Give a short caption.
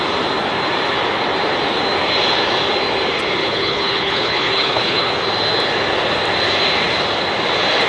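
Boeing 767's twin turbofan engines at taxi power.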